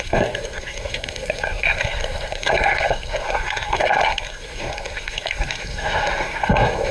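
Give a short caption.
Muffled underwater sound of a scuba dive: bubbling and gurgling from the diver's breathing, swelling in bursts. A few sharp clicks come through.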